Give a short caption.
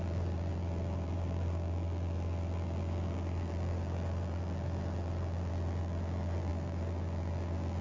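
Piper PA-28 light aircraft's piston engine and propeller droning steadily, heard from inside the cabin in flight.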